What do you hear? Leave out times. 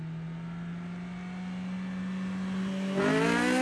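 Cars accelerating hard in a street race, engine note climbing through the gears.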